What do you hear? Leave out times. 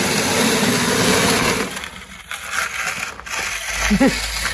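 Snow shovel blade scraping along a concrete pad, pushing heavy wet snow that sticks to the concrete.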